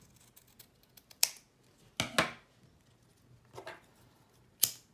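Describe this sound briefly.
Scissors cutting the ends of grosgrain ribbon.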